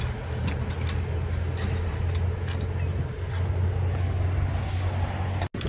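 Steady low mechanical hum, with a few faint clicks over it.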